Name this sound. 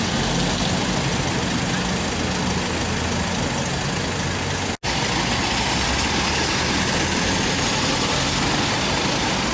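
engine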